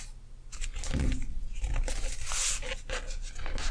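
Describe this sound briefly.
A sheet of paper being folded by hand into a paper airplane: crisp rustling and crinkling as it is handled, with sharp creasing strokes as fingers press and run along the folds on a cutting mat.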